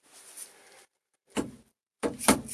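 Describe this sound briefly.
Mallet striking a bench chisel set in a knifed line in birch.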